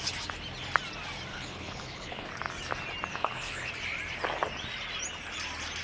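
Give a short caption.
A large number of birds chirping and calling at once in a tree, making a dense, continuous chatter of overlapping short chirps and whistles.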